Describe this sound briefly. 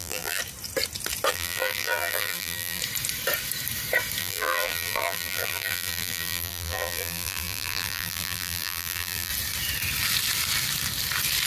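Sliced garlic frying in oil in a small camping pot over a wood fire, sizzling loudly with a spoon clicking and scraping against the pot as it is stirred.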